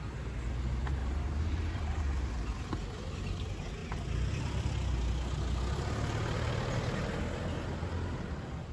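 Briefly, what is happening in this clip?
Street traffic.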